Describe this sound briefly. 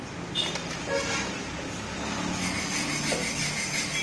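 A large knife slicing shark flesh on a wooden chopping block, with a few sharp knocks of the blade on the wood. A steady traffic rumble runs underneath, with a few short horn toots.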